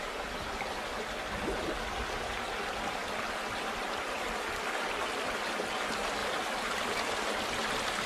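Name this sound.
running water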